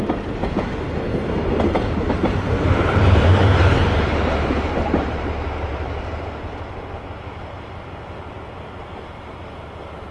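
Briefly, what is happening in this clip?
A diesel train running past, its wheels clicking steadily over the rail joints.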